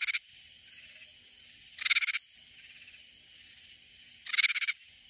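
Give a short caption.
Katydid singing.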